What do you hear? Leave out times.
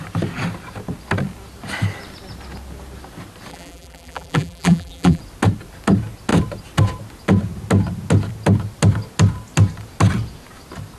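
Hammer blows on wood.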